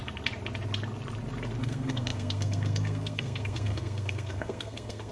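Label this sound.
frying food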